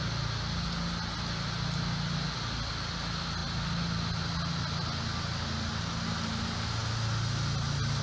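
A steady low mechanical hum whose pitched tones swell and fade every few seconds, with a faint high steady buzz above it.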